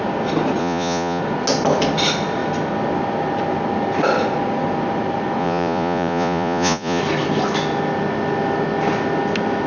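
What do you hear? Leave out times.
A kitchen knife knocking and scraping on a plastic cutting board, with light taps of food and utensils on a plate, as squid is sliced for sashimi. Scattered sharp knocks over a steady hum.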